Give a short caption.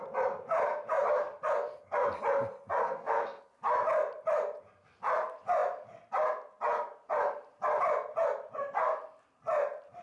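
Hunting dogs barking at a wild boar they have cornered in a cave, holding it at bay.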